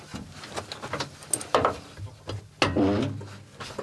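Clicks and metallic clunks of controls and fittings being handled inside a T-64BV tank's crew compartment, with a louder clunk about three seconds in, over a low steady hum.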